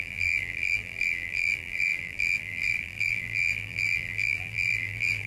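Cricket chirping: a high, even chirp repeating about two and a half times a second, the stock 'crickets' gag for an awkward silence.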